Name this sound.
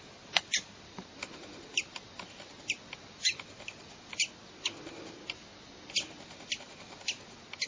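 bird chick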